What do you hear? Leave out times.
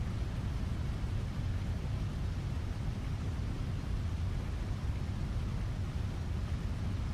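Steady, even rushing noise with a heavy low rumble. It starts and stops abruptly, like a spliced-in clip.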